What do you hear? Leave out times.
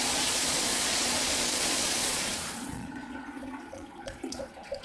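Shower running.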